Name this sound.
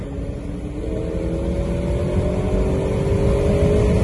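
car engine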